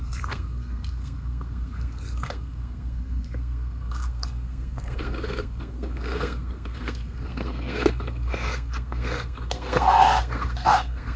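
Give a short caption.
Ice being crunched and chewed close to the microphone.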